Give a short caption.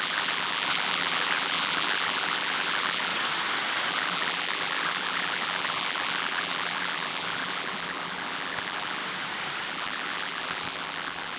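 Mountain river rushing over rocks, a steady even rush of water.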